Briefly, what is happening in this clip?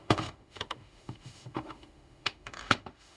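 Sharp clicks and knocks as a power cord and a small appliance are handled.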